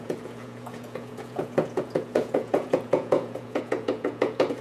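Quick run of knocks and taps against a plastic pail, about five a second through the middle, as a box of baking soda is emptied into warmed hydrogen peroxide and worked in by hand.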